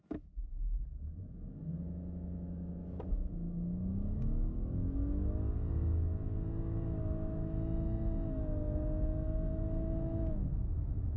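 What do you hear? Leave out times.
Lexus LS 500h's 3.5-litre hybrid V6 accelerating hard from a standstill, heard from inside the cabin.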